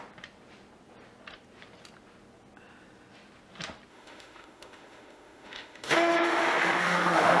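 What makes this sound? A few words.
stick blender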